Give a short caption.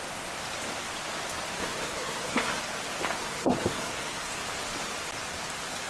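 Meat cleaver chopping through roast lamb on a steel board.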